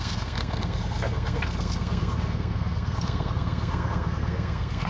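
High-frequency chest wall oscillation airway-clearance vest running: its air-pulse generator drives a steady, rapid low pulsing rumble through the hoses into the vest during a cystic fibrosis treatment.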